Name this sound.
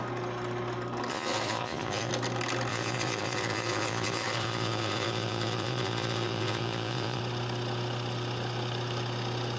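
drill press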